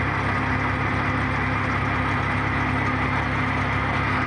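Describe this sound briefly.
RD-60 core drilling rig running steadily.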